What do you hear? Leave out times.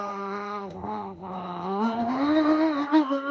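A woman's closed-mouth strained hum, the voice of someone straining while holding their breath.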